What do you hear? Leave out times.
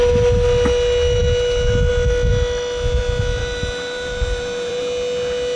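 Electric hydraulic pump motor of a dump trailer running with a steady whine, working the bed's lift.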